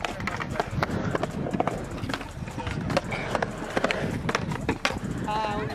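Trick scooter's wheels rolling on skatepark concrete, with frequent sharp clacks and knocks of the scooter deck and wheels hitting the ground.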